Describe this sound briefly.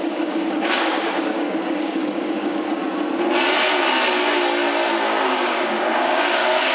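Honda RC213V MotoGP bike's 1000cc V4 engine running in the pit garage at a steady high idle.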